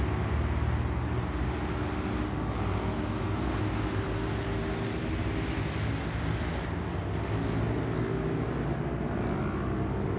Jacksons Ln, Scarborough, UK - barry sheene classic 2009 ... practice ...
barry sheene classic 2009 ... practice ... one point stereo mic to minidisk ...